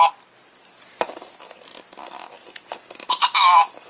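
Dave Banana Babbler Minion Happy Meal toy talking: short bursts of high-pitched babble at the start and again near the end, with a sharp click about a second in and faint handling of the toy between.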